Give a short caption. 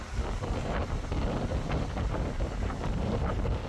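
Strong wind buffeting the microphone in an uneven rumble.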